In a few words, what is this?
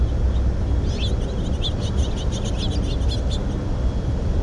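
songbird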